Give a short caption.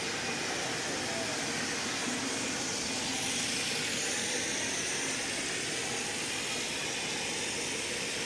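Steady machinery noise of a running plastic spiral-hose extrusion line.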